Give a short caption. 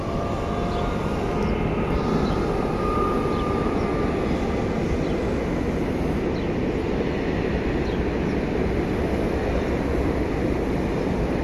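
Passenger train of Ouigo-liveried coaches rolling past: a steady rumble of wheels on the track.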